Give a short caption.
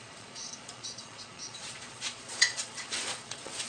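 Metal-on-metal hammer blows at the valve of a steel gas cylinder, struck to loosen the valve.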